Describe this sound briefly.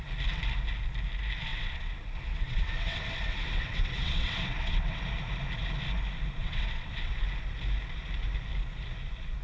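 Wind buffeting an action camera's microphone on a downhill mountain bike, a low rumble with a steady hiss of tyres rolling over a dirt and gravel path.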